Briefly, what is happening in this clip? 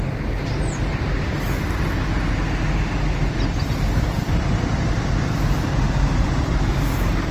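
Steady low rumble of outdoor ambience across an open truck parking lot.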